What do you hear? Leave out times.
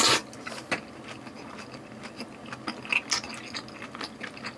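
Close-up eating sounds from a mouth eating raw salmon strips in a soy dressing.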